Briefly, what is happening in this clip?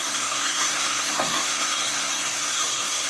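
Band saw running steadily while timber is fed through it: a continuous machine noise.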